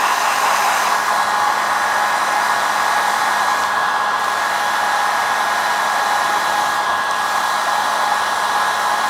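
Handheld hot-air dryer blowing steadily, a continuous rushing hiss with a faint motor whine, drying freshly dabbed-on leather paint.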